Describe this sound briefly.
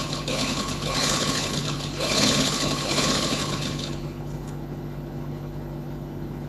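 Sewing machine stitching a fabric strip in three runs.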